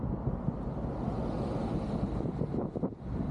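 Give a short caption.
Steady road traffic noise from a stream of passing vehicles.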